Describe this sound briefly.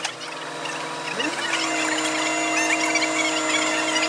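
Heavy-vehicle warning beeper sounding in a steady series of high beeps over running vehicle machinery.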